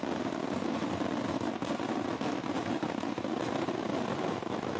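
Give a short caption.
Daytime fireworks barrage: shells and firecrackers going off so fast that the reports merge into one continuous, unbroken din.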